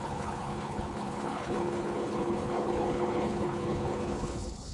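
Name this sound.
boat motor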